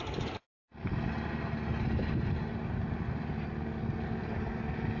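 Boat engine running steadily as a wooden fishing boat motors past, a low even hum under wind buffeting the microphone. The sound drops out briefly under a second in.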